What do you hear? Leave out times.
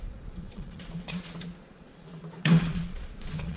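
Hand tools working the alternator mounting bolts: scattered metal clicks and clinks of a wrench and ratchet.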